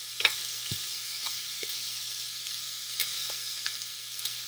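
Ground turkey sizzling in a hot cast iron skillet: a steady frying hiss with a few sharp clicks, the loudest about half a second in.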